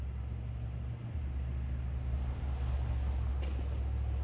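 Steady low motor rumble, like an engine idling. A hiss builds over the last couple of seconds, and a faint crack comes about three and a half seconds in.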